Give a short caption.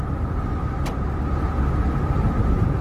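Inside the cab of a VW camper van with a TDI diesel engine conversion, under way at speed: a steady engine drone with road and wind noise, and a steady high-pitched whine.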